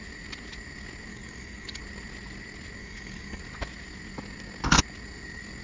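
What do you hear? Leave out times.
Plum jam boiling in a stainless steel pan, a steady bubbling as it cooks toward its setting point.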